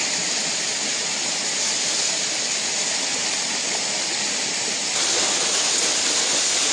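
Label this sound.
stream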